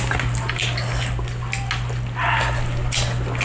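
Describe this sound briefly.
Close-up chewing and mouth smacking while eating chicken and rice by hand, with several sharp wet clicks scattered through.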